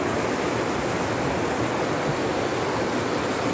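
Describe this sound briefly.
Swift river rapids rushing steadily over large boulders, an even churning of white water all around the boat.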